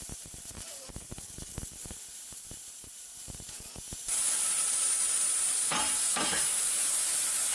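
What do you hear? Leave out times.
Plasma cutter cutting steel plate. First comes an irregular crackle over a faint hiss.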